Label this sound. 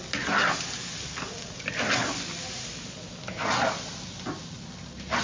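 wok stir-frying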